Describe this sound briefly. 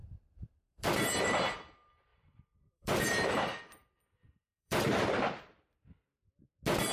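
Imbel FAL 7.62 NATO battle rifle fired as single shots, seven loud reports in all.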